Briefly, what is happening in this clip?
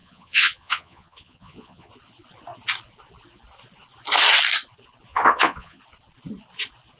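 Glossy pages of a heavy hardcover comic omnibus being turned by hand, each turn a rustling swish of paper.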